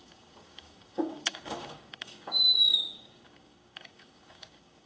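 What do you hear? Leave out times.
Interior doors being handled: scattered light clicks and knocks of latches and door panels.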